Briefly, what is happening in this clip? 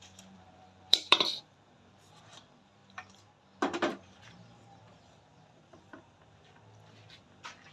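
Metal cookware clanking and scraping as spiced meat is scraped out of a pan into an aluminium cooking pot.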